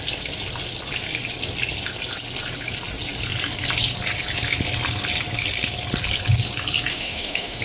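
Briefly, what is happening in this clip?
Water pouring from the inlet of a Panasonic top-load washing machine into its drum as it fills for the wash, a steady splashing rush.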